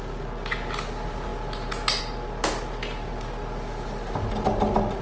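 A few light clicks and knocks from a cordless drill and its pieced-together bit extension being handled at a wall stud, over a steady low hum. The knocking grows busier and louder near the end.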